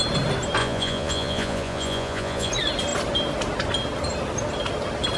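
Wind chimes tinkling in light, short high notes, over and over. A bird's short falling call sounds about two and a half seconds in.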